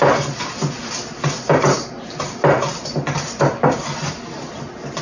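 A spoon knocking and scraping against a stainless steel mixing bowl as cookie dough is stirred until stiff: a series of irregular knocks, several close together in the middle.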